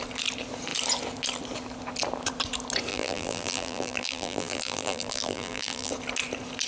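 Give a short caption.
Close-miked eating of steamed momos dipped in chutney: bites and chewing, with a dense run of short, sharp mouth clicks throughout. A faint steady low hum sits underneath.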